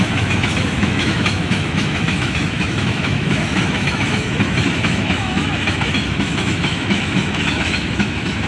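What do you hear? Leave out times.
A freight train of railway fuel tank wagons rolling past on the track, its steel wheels clicking over the rail joints in a steady clickety-clack.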